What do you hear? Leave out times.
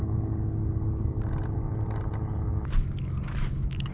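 A steady low rumble.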